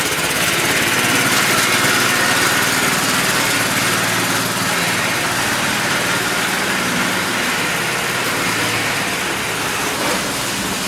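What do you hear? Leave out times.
The 6.5 hp petrol engine of a homemade mini tractor, converted from a rotary tiller, running steadily as the tractor is driven.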